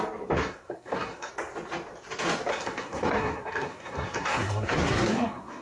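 Knocks, scrapes and clicks of a large plastic air-conditioner housing panel being handled and fitted back into place, irregular throughout and loudest about four and a half seconds in.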